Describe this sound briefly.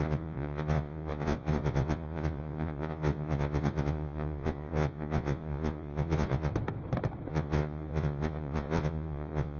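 Fireworks display.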